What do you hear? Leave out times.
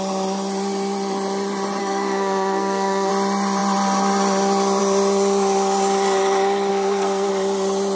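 Small compact tractor engine running at a steady speed while it works a rear implement across overgrown grass, growing louder and fainter as it drives nearer and farther away.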